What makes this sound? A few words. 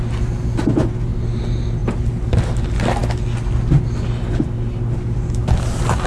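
cardboard boxes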